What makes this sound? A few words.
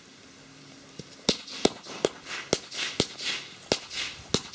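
footsteps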